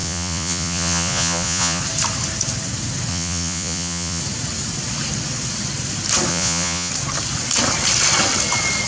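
Macaques swimming and splashing in water, sloshing throughout, with two sharper splashes about six and a half and seven and a half seconds in. A steady low rumble sits underneath.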